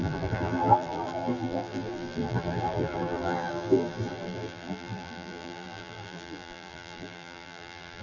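Scuba diver's exhaled breath bubbling out of a regulator underwater: a rush of bubbles lasting about four seconds, then a steady low hiss.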